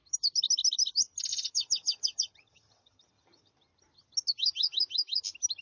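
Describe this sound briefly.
European goldfinch singing.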